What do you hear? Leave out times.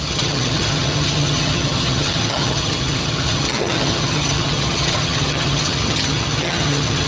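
Steady sizzling hiss and low hum from a gas-fired vertical döner grill cooking chicken. A few sharp knocks and scrapes of a knife and utensils on the board and tray come through it.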